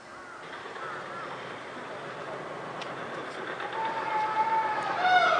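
Background voices of people talking, swelling over the seconds, with a high-pitched voice calling out near the end.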